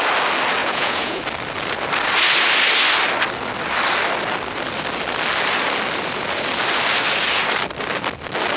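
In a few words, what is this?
wind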